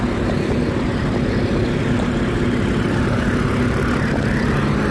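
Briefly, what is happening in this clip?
Large military truck's diesel engine idling steadily, an even low hum that holds throughout.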